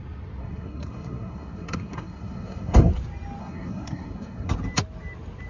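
A car door on a Toyota SUV shuts with a single heavy thud about three seconds in. Near the end come two sharp clicks of a door latch being worked.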